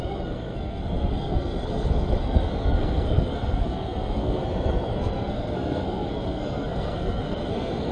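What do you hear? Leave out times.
Heavy surf breaking and churning around a rock ledge, with steady wind buffeting the microphone.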